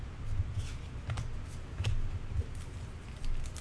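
Trading cards being handled: a few light clicks and taps as cards are flicked and set down, with a louder rustle near the end.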